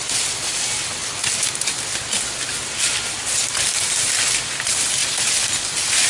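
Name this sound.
corn stalks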